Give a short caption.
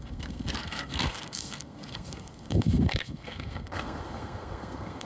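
Handling noise from the recording phone: rubs and knocks.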